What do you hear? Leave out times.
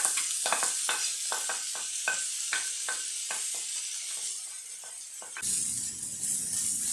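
Diced green peppers and onions sizzling in hot oil in a frying pan.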